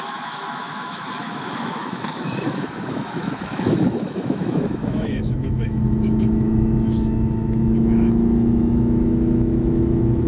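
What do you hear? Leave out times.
Aston Martin V8 Vantage's V8 engine heard from inside the cabin on track, accelerating hard: its note rises and drops back several times as it changes up through the gears.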